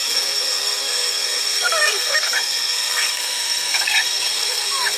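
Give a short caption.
Mini-mill spindle running with a number 21 twist drill cutting into an aluminium block: a steady high-pitched motor whine.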